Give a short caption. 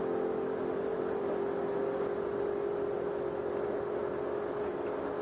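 Airport terminal shuttle train running steadily at speed through a tunnel, heard from inside the car: a constant rushing noise with a steady hum over it.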